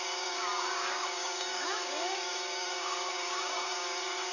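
A steady mechanical hum with a constant hiss, with faint voices in the background.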